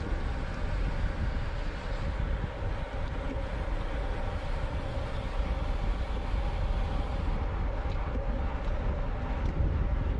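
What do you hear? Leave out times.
Wind buffeting the microphone of a camera on a racing road bike at speed: a loud, steady rush with a heavy low rumble. Under it is the constant noise of the bike rolling along the road, with a faint steady hum.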